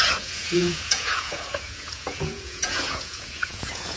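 Metal spatula stirring and scraping beef chunks frying in oil in a two-handled metal karahi, with a soft sizzle and scattered small clicks of metal on metal.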